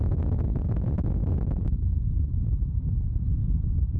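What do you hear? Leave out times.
Storm wind buffeting the microphone: a loud, steady low rumble with a crackly hiss on top.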